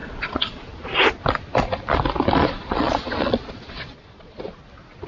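Irregular crackling and rustling of twigs and vegetation under the feet of a person walking through forest undergrowth with a slab of tree bark, several cracks a second, dying down about four seconds in.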